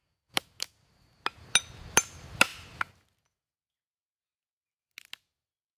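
Stone knocking on a nut against rock as a macaque cracks it open: about seven sharp knocks over two and a half seconds with a rough scraping under the later ones, then two faint clicks near the end.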